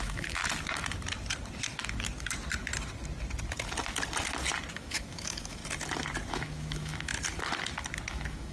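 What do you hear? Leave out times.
Utility knife blade cutting into bars of soap, with sharp cracks and crumbles as pieces snap off.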